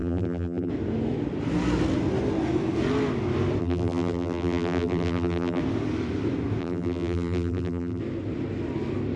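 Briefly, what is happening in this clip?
Dirt super late model race cars' V8 engines running together around the oval, louder each time cars come past.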